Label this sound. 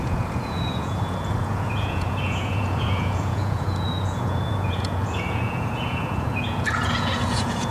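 wild turkey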